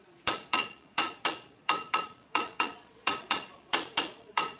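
A hammer striking the rear brake drum of an Alto 800 in quick double blows, about seven pairs, each blow leaving a short metallic ring.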